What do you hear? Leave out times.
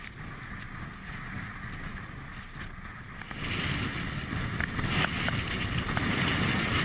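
Storm wind buffeting the microphone over heavy surf breaking on rocks, a continuous rough rushing.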